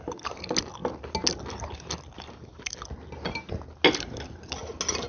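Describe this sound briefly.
Several people chewing and crunching on fried market foods such as old-style fried chicken and fried squid, in a quick irregular run of crackles, with now and then a clink of chopsticks and forks on plates.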